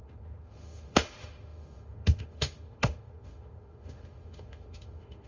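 A small red-oak-handled axe strikes a piece of firewood stood on a stump chopping block, one sharp chop about half a second in, splitting it. A second later come three quicker wooden knocks in close succession.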